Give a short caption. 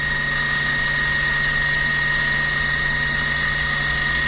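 Juki TL-2010Q sewing machine motor running at a steady speed, spinning the bobbin winder to fill a bobbin, with a steady high-pitched whine.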